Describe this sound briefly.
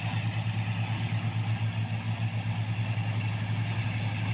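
New Holland 1545 combine harvesters running steadily while harvesting rice: the engine and threshing machinery make a strong, steady low hum.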